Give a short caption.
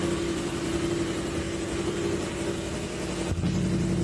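2018 Yamaha R1's crossplane inline-four engine idling steadily, just after being started.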